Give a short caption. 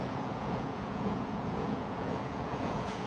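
Interior of a moving passenger train carriage: a steady rumble of wheels and coach body.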